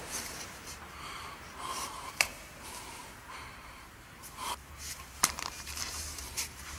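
A climber's short, hissing breaths and gasps of effort while climbing, with three sharp knocks against the rock.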